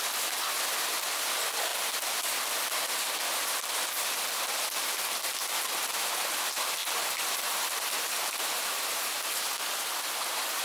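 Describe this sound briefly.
Steady rain falling: an even wash of sound dotted with many small, sharp drop taps.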